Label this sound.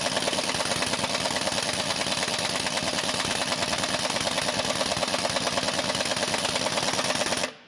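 impact wrench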